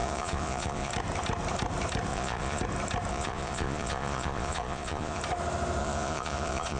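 Power hammer striking a red-hot steel bar in rapid, even blows, several a second, over a steady motor hum, drawing the bar out into a taper.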